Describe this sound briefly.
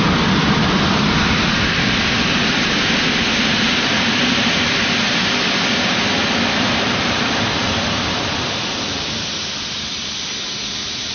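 Cold flow of the Eridium nitrous oxide/ethanol liquid rocket engine: propellant rushing out through the injector with a loud, steady hiss.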